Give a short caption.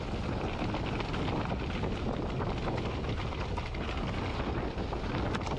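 Wind rushing over the microphone of a mountain bike's onboard camera during a fast downhill run on a rough dirt trail, mixed with tyre rumble and quick rattles from the bike over the stony ground.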